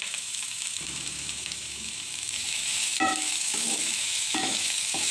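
Sliced carrot, capsicum, onion and green chilli sautéing in hot oil in a pan: a steady sizzle, with a spatula knocking and scraping against the pan several times in the second half.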